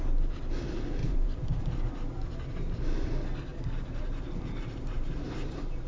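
Stylus writing a short handwritten phrase on a tablet screen: faint, irregular scratching and tapping strokes.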